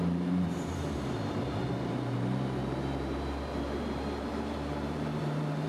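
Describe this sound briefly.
Turbocharged VW Polo G40 running on a rolling-road dyno: a loud, continuous engine and roller drone whose low pitch shifts up and down in steps, under a thin whine that slowly rises in pitch.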